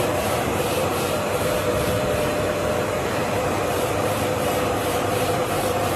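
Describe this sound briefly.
A couple of light knocks.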